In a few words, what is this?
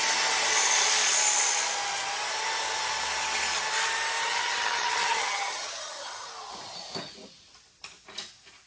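power drill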